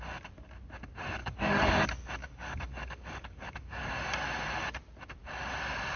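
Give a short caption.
FM car radio being tuned step by step between stations: choppy static and hiss that keeps cutting in and out.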